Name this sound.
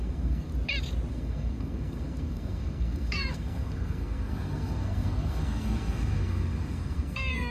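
cat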